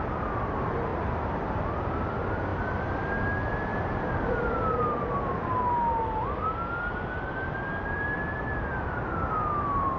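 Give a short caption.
Emergency vehicle siren wailing.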